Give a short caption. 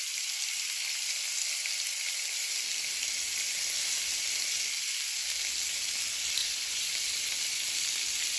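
Wagyu sirloin steak sizzling on a hot ridged electric grill plate.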